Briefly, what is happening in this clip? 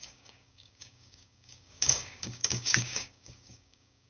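Homemade jiggly slime being squeezed and pressed flat against a cutting mat, giving small wet crackles and clicks.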